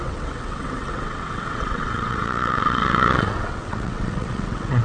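A motorcycle engine swells as an oncoming bike approaches and passes, peaking and dropping away about three seconds in, over steady wind and road noise from a motorcycle riding downhill. A few faint knocks follow near the end.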